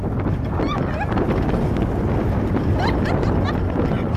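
Wind buffeting the microphone of a camera riding a roller coaster, over a steady low rumble of the moving train. Brief high cries from the riders come about a second in and again around three seconds in.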